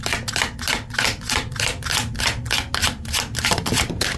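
A gilt-edged tarot deck being shuffled overhand: quick, even slaps of card packets, about five a second, stopping near the end.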